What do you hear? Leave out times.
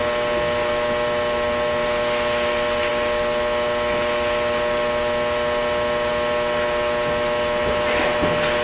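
Steady electrical hum made of several level tones.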